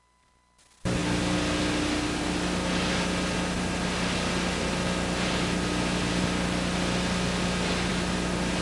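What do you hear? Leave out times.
Steady hiss with a low electrical hum from videotape playback of a film with no soundtrack.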